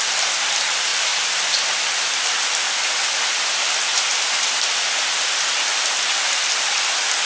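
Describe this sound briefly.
Steady rain falling on the leaves of a fruiting longan tree: an even hiss with scattered sharper drop ticks.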